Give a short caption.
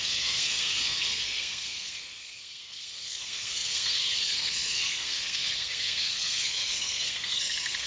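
A roosting flying fox colony: a dense chorus of high-pitched squabbling squeals and chatter.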